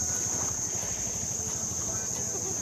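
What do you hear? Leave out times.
Steady high-pitched drone of insects, unbroken throughout.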